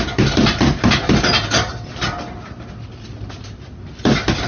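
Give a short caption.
Boxing gloves striking a hanging punching bag in quick combinations: about six bursts of several rapid blows, with short pauses between them.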